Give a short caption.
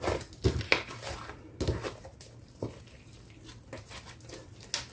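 Hands squeezing, folding and poking a thick pink clay slime mixed with small beads, giving irregular sharp pops and crackles.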